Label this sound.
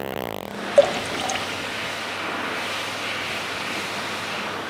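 motorcycle engine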